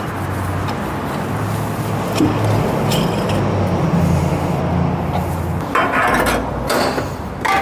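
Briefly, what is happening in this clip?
Metal parts of a meat grinder being handled while the coarse die and retaining ring are fitted onto the grinder head, under a faint steady hum.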